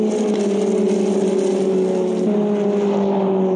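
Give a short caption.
Formula Regional single-seater race car engine running at fairly steady revs.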